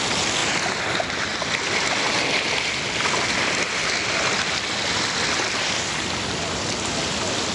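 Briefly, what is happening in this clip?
Floodwater rushing and churning: a loud, steady noise of water.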